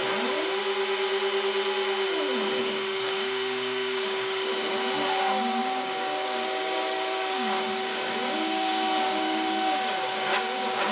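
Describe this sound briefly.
Hobby CNC router cutting into cardboard: the rotary-tool spindle runs with a steady whine while the stepper motors' hum rises and falls in pitch over and over as the machine speeds up and slows down along each stroke of the letters.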